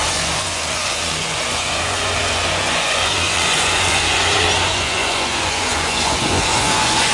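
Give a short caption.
Steady outdoor noise of road traffic.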